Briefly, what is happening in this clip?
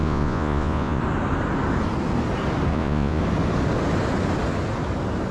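Sea surf washing steadily against the shore, with wind.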